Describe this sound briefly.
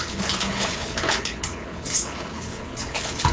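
Close-miked handling of takeout food packaging: crackles and clicks from a paper food box and a plastic tteokbokki tray, mixed with chewing and lip-smacking.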